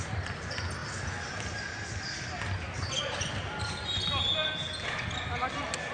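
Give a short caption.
Basketball bouncing on a hardwood gym court with short sharp knocks as players dribble, over a background of players' and spectators' voices, all echoing in a large sports hall.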